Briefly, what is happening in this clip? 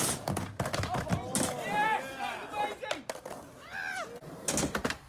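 Sharp clacks and thuds of skateboards popping and landing, repeated irregularly, with voices shouting and chattering between them.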